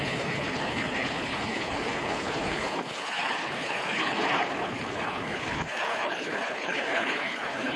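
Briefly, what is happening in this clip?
Airbus A320 airliner jet engines running as the aircraft moves along the runway.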